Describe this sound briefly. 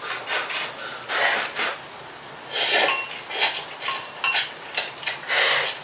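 People eating instant ramen: several noodle slurps.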